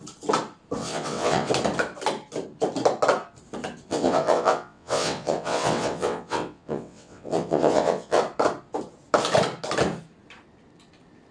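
Plastic sport-stacking cups clattering and clacking in quick runs as a full cycle is stacked up and taken down at speed; the clatter stops near the end.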